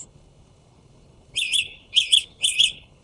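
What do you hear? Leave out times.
Songbirds singing: a string of short, high chirping and trilling phrases of rapid notes.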